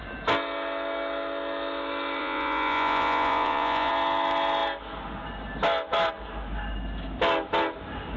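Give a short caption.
The lead BNSF diesel locomotive's air horn.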